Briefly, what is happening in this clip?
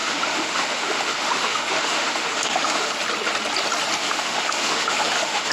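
Shallow stream running over rocks.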